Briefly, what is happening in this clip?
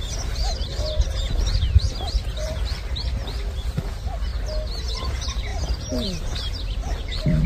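Outdoor morning bird chorus: many small birds chirping and twittering throughout.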